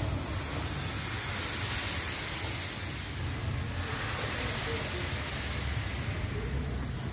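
Steam locomotive hissing steam steadily, with a low rumble underneath; the hiss swells twice.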